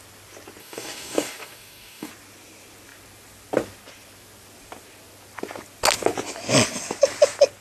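Whippet puppy playing on carpet around a plush pet bed: faint scuffles and soft knocks, then near the end a loud knock close to the microphone, followed by rustling and a quick run of short squeaky sounds.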